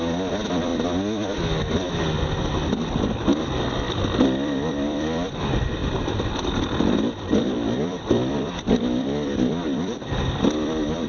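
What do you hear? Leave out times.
2018 Husqvarna TX300's two-stroke engine revving up and down as the throttle is worked while riding a rough dirt trail, with frequent short knocks.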